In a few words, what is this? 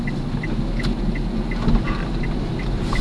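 car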